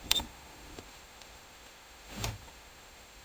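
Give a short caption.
Scattered clicks and taps from handling the dash wiring and pressing the buttons of an aftermarket Sony car stereo head unit, over a steady low hum.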